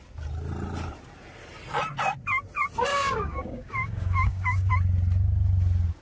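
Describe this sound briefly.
Young Asian elephants calling.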